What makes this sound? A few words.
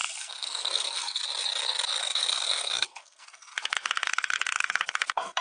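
kitchen knife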